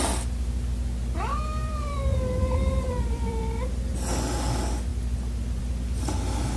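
A cat yowling in one long, wavering, drawn-out call, then two short hisses, in a territorial standoff between two cats through a window screen. A steady low hum runs underneath.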